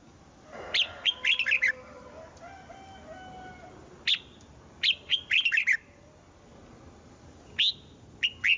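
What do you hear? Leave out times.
Red-whiskered bulbul singing.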